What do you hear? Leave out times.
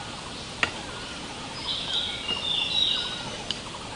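Forest birdsong.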